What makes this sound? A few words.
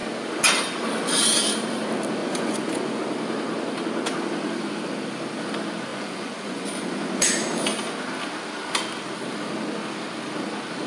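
press tool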